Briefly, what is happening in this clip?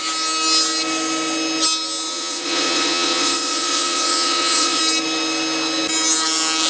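Spindle moulder running with a steady hum while a board is fed past its cutter. The rasping cutting noise swells and falls back several times as the wood goes through.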